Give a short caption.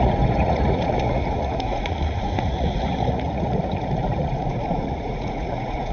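Muffled underwater rushing and gurgling picked up through a camera housing on a scuba dive.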